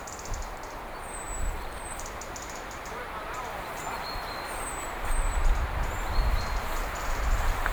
Hohenkammer, 德國 Germany - In the woods
In the woods, Birdsong